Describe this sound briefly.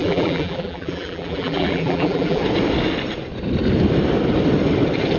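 A monoski carving turns on packed snow at speed, with wind rushing over the microphone.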